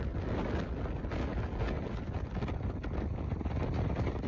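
Heavy wind buffeting on the microphone over the steady low rumble of road and tyre noise from cars driving along together.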